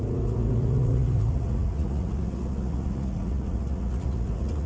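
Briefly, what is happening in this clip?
Car engine and road noise heard from inside the cabin while driving.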